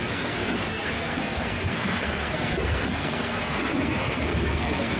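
Steady background noise of a train station concourse, an even hiss and rumble with no distinct events.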